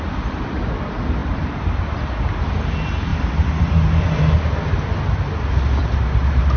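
Heavy truck's diesel engine idling, a low steady rumble.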